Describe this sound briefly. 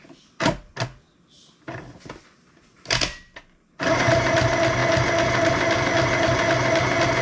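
A compact electric sewing machine is handled and adjusted, giving scattered clicks and knocks.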